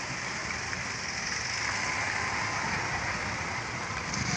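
Steady outdoor background noise at a ferry pier: a rushing hiss with a low rumble.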